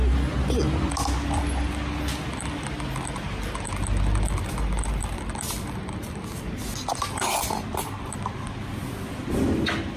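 Handling noise as a cat is held and stroked against a person's clothing: scattered light clicks and scratchy rustling, with a denser burst of rustles and clicks about two-thirds of the way through.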